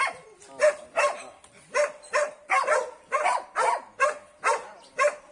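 Dog barking over and over in a steady run of short barks, about two to three a second.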